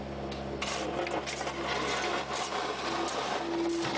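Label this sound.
excavator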